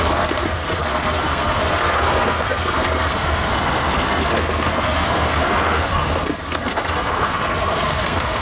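The small 15-inch gauge steam locomotive 'The Bug' running, heard close up from its injector pipe: a steady, dense clatter of wheels on rail and moving parts, with a brief dip about six seconds in.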